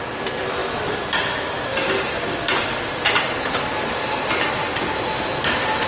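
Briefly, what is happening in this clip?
Car assembly-hall ambience: a steady background hum of the plant with scattered, irregular sharp clicks and clinks of metal parts and tools.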